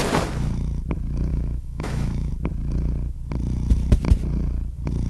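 A cat purring steadily in a low, pulsing hum, with a brief rustle near the start.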